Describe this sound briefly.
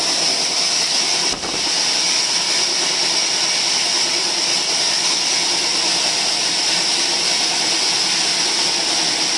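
Horizontal band sawmill running, its band blade and belt-driven wheels making a steady mechanical noise with a high whine.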